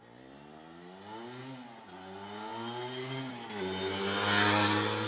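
1979 Suzuki TS125ER's single-cylinder two-stroke engine riding by under throttle. Its revs rise and fall twice, it is loudest as it passes about four and a half seconds in, then fades as the bike rides away.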